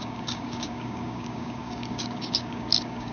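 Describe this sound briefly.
A cat licking a Churu paste treat from a squeeze tube: small wet tongue clicks and smacks at an irregular pace, a few louder ones now and then. A steady low hum runs underneath.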